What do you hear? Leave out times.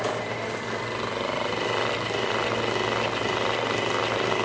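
Handheld percussive massage gun running steadily, pressed against the upper back and shoulders, its sound shifting a little as it is moved over the muscles.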